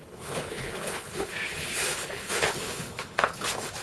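Rustling and light knocking handling noises, a scatter of short clicks and rustles with no steady sound, as the camera is moved about over an opened monitor box.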